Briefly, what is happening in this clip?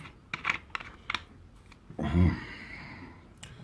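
Close-up eating sounds: chewing, lip smacks and finger licking as yam fufu and egusi soup are eaten by hand, with scattered short clicks.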